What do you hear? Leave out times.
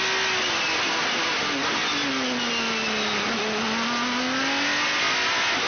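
Onboard sound of a World Series by Renault single-seater's 3.5-litre V6 at racing speed.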